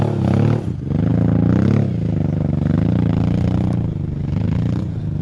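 Large adventure motorcycle engine revving up and down as the bike ploughs through deep sand, the pitch rising and falling with the throttle and dropping briefly about half a second in.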